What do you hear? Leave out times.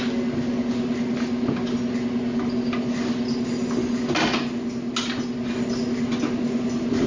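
Scattered sharp metal knocks and clanks, about seven in all, as a pry bar works the loosened exhaust pipe and muffler of a Ford Escape free, over a steady low hum.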